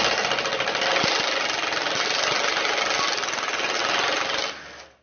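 Cordless DeWalt impact driver hammering steadily as it backs a long screw out of a wooden shipping crate, then winding down near the end.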